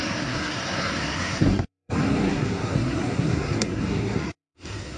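Sleeper coach's engine running with road noise as the bus moves. The sound cuts out completely twice, briefly, at about two seconds and again near the end; after the second cut the engine hum is steadier.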